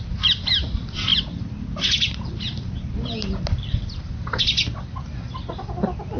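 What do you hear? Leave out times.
Desi chickens in a farmyard pen.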